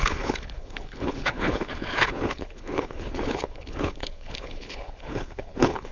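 Close-miked biting and chewing of a big mouthful of frozen crushed ice: a dense, irregular run of sharp crunches and crackles as the chunk is bitten off and ground between the teeth.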